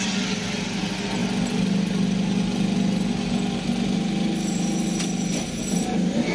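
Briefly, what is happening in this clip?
Ducati Panigale V4 R superbike engine running at a steady, loud idle.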